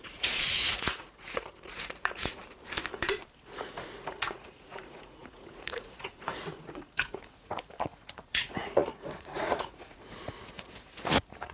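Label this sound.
fizzy drink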